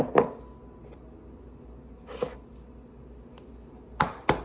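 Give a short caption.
Brown eggs tapping on a ceramic bowl and countertop: a few sharp, separate knocks, the last close pair cracking an egg's shell on the bowl's rim.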